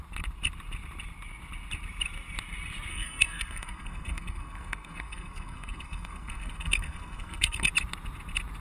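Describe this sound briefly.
Camera mounted on a cyclocross bike rattling and knocking as the bike rides over rough grass and dirt, with wind buffeting the microphone.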